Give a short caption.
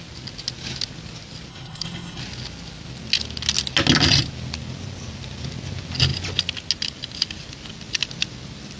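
Small plastic building-brick toy vehicle handled in the fingers: scattered light clicks and rattles of plastic parts.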